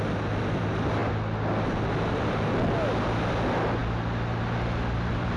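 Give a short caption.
Yamaha FZ150i's single-cylinder engine running steadily at speed, a constant hum under heavy wind rushing over the action-camera microphone.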